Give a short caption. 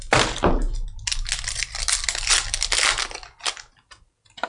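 Two sharp knocks.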